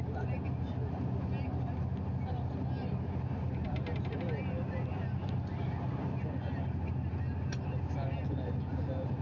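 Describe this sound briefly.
Steady low drone inside a moving road vehicle's cabin, engine and road noise at cruising speed, with indistinct voices talking now and then over it.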